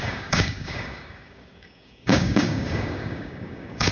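Aerial firework canister shells going off in a series of sharp bangs: one about half a second in, two loud ones close together just after two seconds, and another near the end. Each bang fades out slowly.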